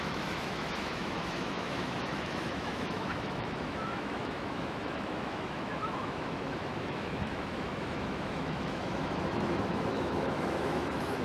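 Steady rushing outdoor noise with no distinct events, swelling slightly about nine seconds in.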